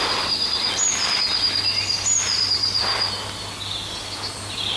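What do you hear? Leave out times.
Small songbirds singing in woodland, one repeating a short phrase, a high note dropping into a quick trill, several times, with a few soft rustles as a cloth tea towel is unfolded and laid out.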